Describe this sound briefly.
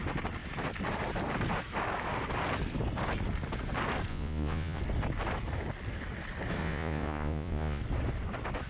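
Steady wind buffeting the microphone of a camera carried on a moving e-bike, with frequent short knocks and rattles throughout.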